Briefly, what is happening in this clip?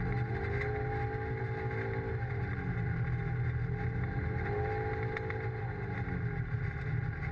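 Polaris RZR side-by-side engine running on a gravel trail.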